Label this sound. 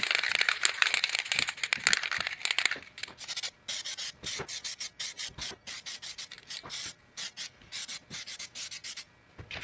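spray can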